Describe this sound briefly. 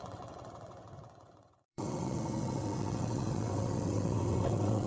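Steady idling engine sound of heavy machinery, with a strong low hum.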